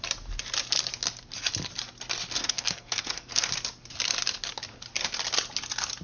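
Parchment paper crinkling and rustling in irregular bursts under hands pressing a buttery crumble mixture into a lined baking dish; loud.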